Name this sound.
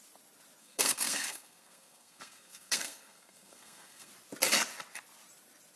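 snow shovel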